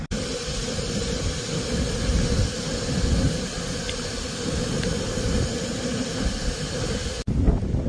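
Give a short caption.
Steady hiss of an integrated canister gas stove heating water, under a low rumble of wind buffeting the microphone.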